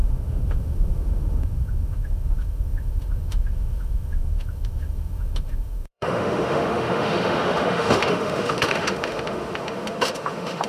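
Dashcam audio from inside a moving car: a steady low engine and road rumble with faint ticks. Then comes a louder rushing road and wind noise with several sharp knocks.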